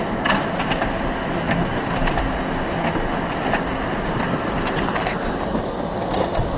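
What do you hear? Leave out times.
Ricoh Aficio MP C5502 office copier running with a steady mechanical hum.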